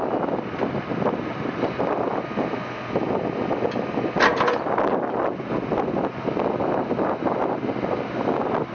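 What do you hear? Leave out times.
Kubota U25 mini excavator's diesel engine running steadily under hydraulic load as the boom and bucket are worked, with a few short sharp metallic clinks from the arm and bucket linkage.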